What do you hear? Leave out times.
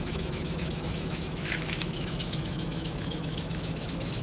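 Hand wet-sanding of a plastic car headlight lens with 600-grit sandpaper: quick, even back-and-forth strokes making a continuous rasping hiss as the yellowed, oxidised surface layer is cut away.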